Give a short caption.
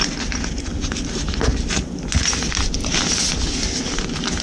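Thin plastic tool pouch crinkling as it is handled and unfolded.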